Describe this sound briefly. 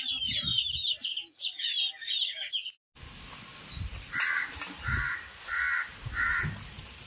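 Small birds chirping rapidly and without a break, in quick falling notes.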